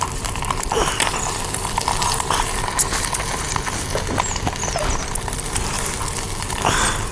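Bacon and an egg frying in a non-stick frying pan over a meths burner: a faint hiss with scattered crackles and pops of spitting fat.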